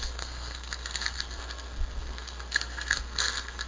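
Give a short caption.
Baseball trading cards being flipped through and slid past one another by hand: a run of light, papery clicks and rustles of card stock.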